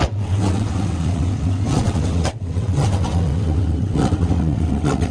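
Chevrolet C6 Corvette's V8 running at idle with a steady low exhaust rumble, which drops off briefly about halfway through.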